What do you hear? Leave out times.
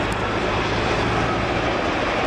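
Airliner engine noise from passing aircraft.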